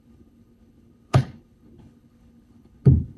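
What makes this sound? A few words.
knock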